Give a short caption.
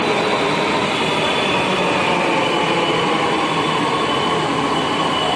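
Delhi Metro Blue Line electric train pulling into the station and braking to a stop.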